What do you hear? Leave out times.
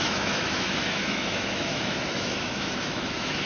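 Railway train running, a steady heavy noise that slowly eases off.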